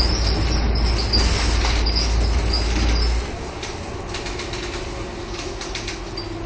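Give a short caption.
Van Hool AG280 articulated bus heard from inside its rear section while under way.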